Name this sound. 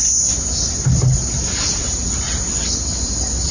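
insects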